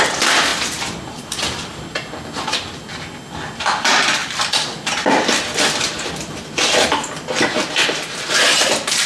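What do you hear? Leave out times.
Wrappers of 2010 Topps Prime football card packs crinkling and tearing as the packs are opened by hand: irregular rustles and crackles, with a few louder tears.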